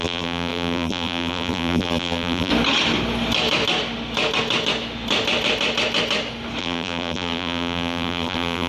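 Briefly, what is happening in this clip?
Hydraulic breaker on a Hyundai crawler excavator hammering rock in repeated bursts of rapid blows.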